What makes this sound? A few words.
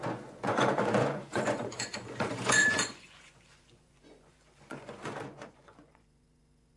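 clatter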